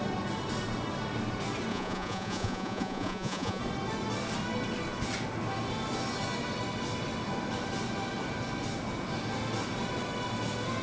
Japan Präfektur ChibaMatsudoShinmatsudo, ７丁目 - Maruetsu-supermarket
this is a walk through my prefered supermarket; this was real shopping to provide you with the original sounds you may hear when go for shopping there;
北葛飾郡, 日本